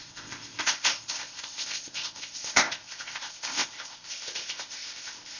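Packaging wrapping crinkling and rustling as it is pulled open by hand, with several sharper crackles.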